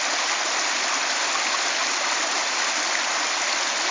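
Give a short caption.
Small rocky stream rushing and splashing over rocks in a steady, unbroken wash of water noise.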